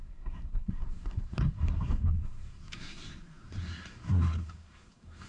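Handling noise: low rumbles, scattered knocks and rustles as the camera is moved and set down, with a louder knock about four and a half seconds in.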